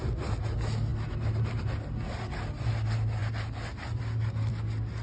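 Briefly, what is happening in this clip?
A red mesh scrubber scrubbing a foam-covered carpet, a quick, even run of rubbing strokes over the wet pile, with a steady low hum underneath.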